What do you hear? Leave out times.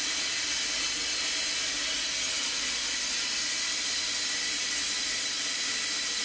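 Roller-die wire drawing machine running: a steady mechanical whir and hiss from its spinning capstans and roller dies, with a few faint high whining tones.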